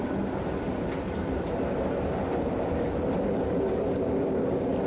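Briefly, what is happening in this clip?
Tokyo Metro 08000-series subway car running along the line, heard at the gangway between cars: a steady, loud rumble of wheels and running gear.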